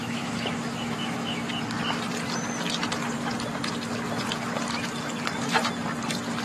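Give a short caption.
A duck calling faintly in short runs of quick calls, heard several times, over a steady low hum.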